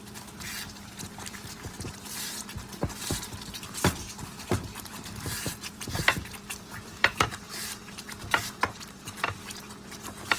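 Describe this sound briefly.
Thick chicken korma gravy bubbling and sizzling in a pan as it is reduced, with a spatula stirring through it and knocking and scraping against the pan many times. A steady low hum runs underneath.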